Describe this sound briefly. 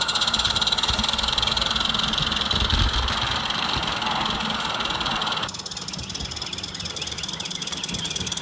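Small live-steam garden-railway locomotive running along the track with a fast, even beat, pulling a short goods train.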